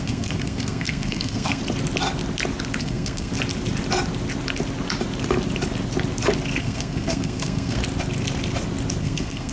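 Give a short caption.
Cat licking and chewing soft wet cat food from a ceramic bowl: faint, quick wet clicks and smacks of the tongue and jaws, scattered through.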